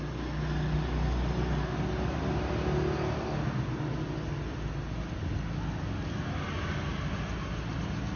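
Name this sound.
vehicle engine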